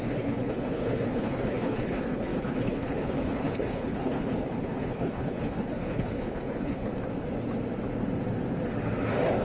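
Steady engine and road noise inside the cabin of a car driving along at street speed, with a brief louder rush near the end.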